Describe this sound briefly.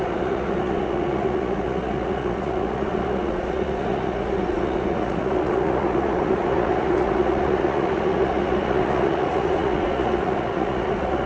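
Singapore MRT Circle Line train running through an underground tunnel, heard from inside the carriage: a steady running noise of wheels and motors with a constant hum under it.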